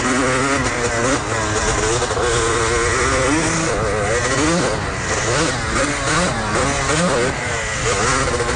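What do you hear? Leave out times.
Honda CR250 two-stroke motocross engine revving hard under load, its pitch climbing and dropping again and again as the rider works through the gears.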